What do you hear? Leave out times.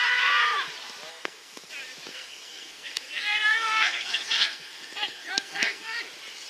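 Distant shouting from players on a football field.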